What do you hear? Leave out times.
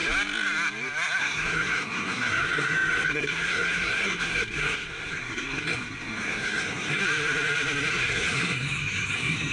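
Motocross dirt bike engine heard up close from the bike itself, revving up and dropping back over and over as the rider accelerates, shifts and slows through the track's straights and turns.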